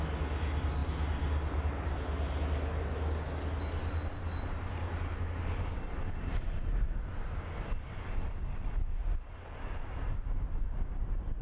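VIA Rail F40PH-2 diesel locomotives pulling a passenger train away, with a steady low engine drone. From about halfway it turns to a rougher, uneven rumble mixed with wind buffeting the microphone.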